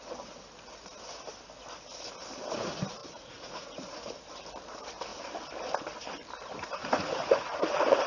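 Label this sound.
water splashing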